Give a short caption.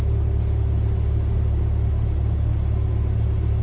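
Cessna 172's engine and propeller running, heard from inside the cabin as a steady low rumble with a faint tone slowly falling in pitch.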